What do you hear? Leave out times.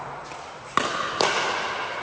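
Pickleball rally: paddles hitting the hard plastic ball back and forth, a string of sharp pops each ringing out in the echo of the big indoor hall. After one early hit.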